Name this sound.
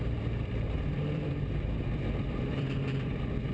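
race car engine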